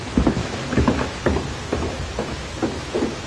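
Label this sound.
footsteps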